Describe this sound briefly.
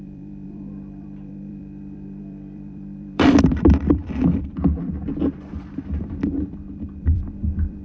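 A steady low electrical hum.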